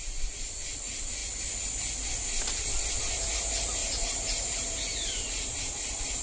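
Insects chirring steadily in a high, evenly pulsing trill, over a low rumble, with a faint falling whistle about five seconds in.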